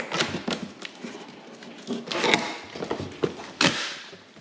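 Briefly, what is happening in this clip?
A cardboard shipping box being opened by hand: tape slit and flaps torn loose and folded back, giving an irregular run of sharp rips, scrapes and cardboard knocks.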